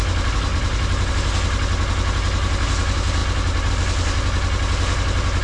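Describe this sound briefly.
Pickup truck engine idling steadily.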